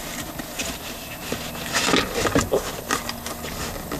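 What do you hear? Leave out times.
Soft rustles and a few short knocks of a car trash can being handled and fitted over the centre console.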